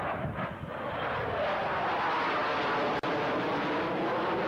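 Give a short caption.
Loud jet noise from a General Dynamics F-111's twin turbofans as it flies a display pass.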